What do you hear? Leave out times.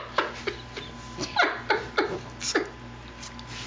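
A man's voice making short, repeated non-speech sounds in several groups.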